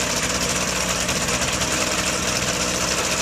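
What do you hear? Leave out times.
Kitfox light aircraft's engine and propeller running steadily at low taxi power.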